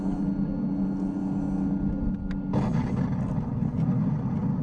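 Heng Long RC M1A2 Abrams tank's sound unit playing a simulated engine idle through its small speaker, a steady hum; a little under three seconds in it switches suddenly to a louder, rougher engine rumble.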